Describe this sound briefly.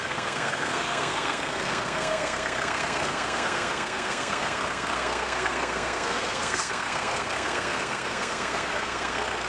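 Busy street traffic: a steady wash of engine and road noise.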